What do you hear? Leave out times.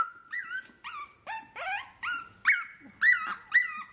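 A litter of month-old puppies whining and yipping: many short, high-pitched cries that waver up and down in pitch, following one another closely.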